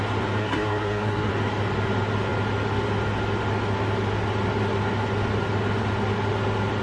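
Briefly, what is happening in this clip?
Steady mechanical hum: a low drone with a few faint steady higher tones over a light hiss.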